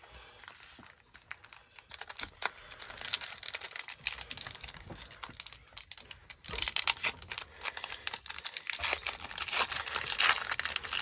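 Foil wrapper of a Pokémon card booster pack crinkling and being torn open by hand, with sharp crackles. They grow louder and denser about halfway through as the wrapper is pulled apart and the cards slid out.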